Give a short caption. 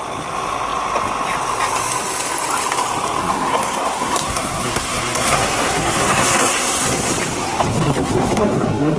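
Off-road 4x4 SUV engines working through rough, overgrown ground.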